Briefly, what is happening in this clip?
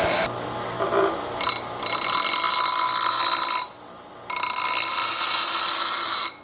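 WEN bench grinder wheel grinding a steel hatchet head: a hissing, ringing grind in three passes.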